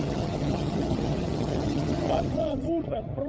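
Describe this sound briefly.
Muddy floodwater rushing through a street, a steady loud rush of water.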